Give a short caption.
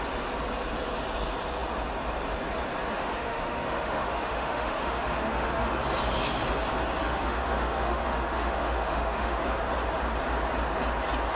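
GE ET44AC diesel-electric locomotive leading a freight train toward the listener at low speed. It makes a steady engine drone with a few held tones, slowly growing louder as it draws near.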